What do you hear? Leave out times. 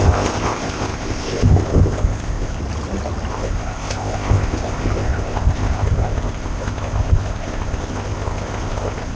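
Wind and water rushing past a small boat under way: a steady noise with a low rumble, and a few brief louder swells.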